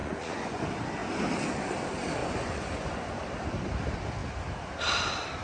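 Sea surf washing in over flat rock shelves, a steady rush of water, with wind blowing on the microphone. A short, higher-pitched sound cuts in briefly about four and a half seconds in.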